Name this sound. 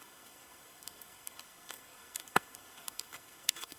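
wood splitting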